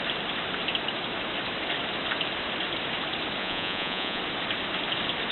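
Steady rain hiss with faint scattered drop ticks.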